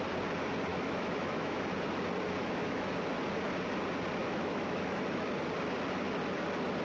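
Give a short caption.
Heavy road-paving machinery laying tarmac, engines running steadily.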